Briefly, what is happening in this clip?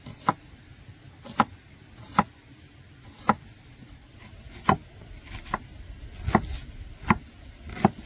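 Knife chopping food on a wooden cutting board.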